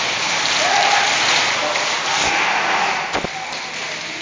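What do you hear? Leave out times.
Airsoft guns firing in short rapid bursts, with thuds and knocks among them, and people's voices.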